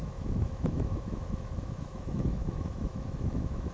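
Steady low rumble of air buffeting the microphone.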